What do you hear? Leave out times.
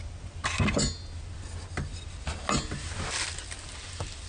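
Cookware and utensils being handled: a few scattered clinks and knocks.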